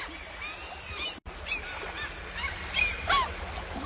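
Several birds calling in short chirping glides over a steady wash of background noise. The sound drops out for an instant about one and a half seconds in.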